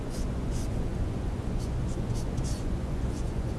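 Felt-tip marker writing on paper: short, high-pitched scratchy strokes as letters are written, a few per second with brief gaps between.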